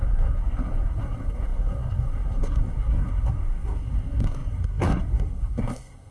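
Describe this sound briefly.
Low, steady road and engine rumble of a car driving on a wet, slushy road, heard from inside the cabin.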